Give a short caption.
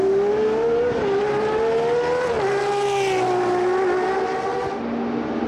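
Ferrari 599XX race car's V12 engine at speed on track. The engine note climbs and drops sharply at each upshift.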